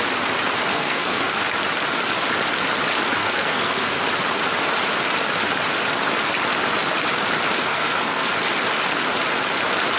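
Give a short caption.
Heavy rain falling steadily on leaves and ground: a constant, even patter and hiss with no breaks.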